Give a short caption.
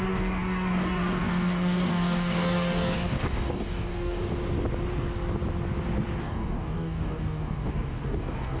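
Road traffic going by: cars pass one after another.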